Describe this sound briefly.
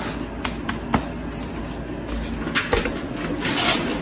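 Plastic spreader scraping and tapping on a paper mixing board while mixing and scooping up Evercoat Metal Glaze body filler: faint irregular clicks and short scrapes.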